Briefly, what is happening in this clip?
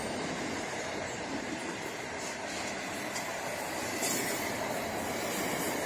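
Freight train's container wagons rolling past close by: a steady rumble of wheels on rail with high-pitched wheel squeal that comes and goes, and an occasional knock as wheels cross rail joints.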